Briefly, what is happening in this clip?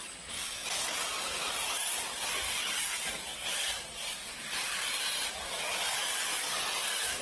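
1/10-scale RC rally cars running on a dirt track: a rasping whir of drivetrains and tyres scrabbling on dirt, swelling and fading as the cars come and go.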